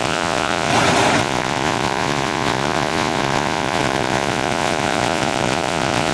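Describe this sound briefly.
Waterfall pouring steadily into a pool: an even, unbroken rush of falling water.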